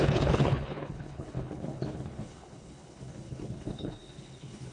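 A thunderclap: a sudden loud crack that rolls into a low rumble, swelling and fading over the next few seconds.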